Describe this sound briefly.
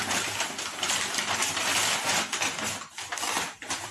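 Brown kraft paper shopping bag rustling and crinkling as it is opened and handled, in several stretches broken by brief pauses.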